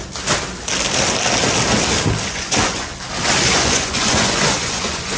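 Clear plastic packaging of a packed ladies' suit set crinkling and rustling as it is handled and opened, with one sharper snap nearly three seconds in.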